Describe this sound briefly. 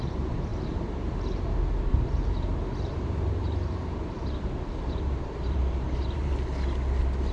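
Outdoor riverbank ambience: a steady low rumble that swells and fades.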